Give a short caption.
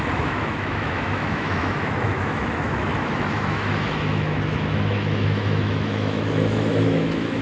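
Steady road traffic on a dual carriageway.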